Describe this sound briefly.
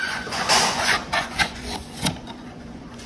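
A trading-card box and its foil packs being handled by hand, with rustling and clicks.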